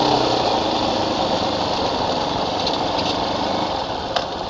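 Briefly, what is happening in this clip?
Fantic dirt bike's engine running at a steady pace while the bike is ridden.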